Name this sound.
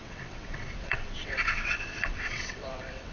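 cable seal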